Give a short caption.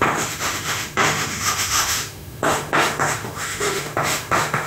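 Chalk writing on a chalkboard.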